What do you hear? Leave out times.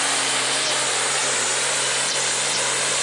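Diesel engine of a supersport-class pulling tractor (limited to 7 litres and 2700 rpm) running flat out under full load while pulling the sled, at a steady pitch with a loud hiss over it.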